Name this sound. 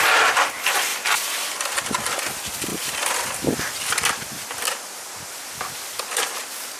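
broom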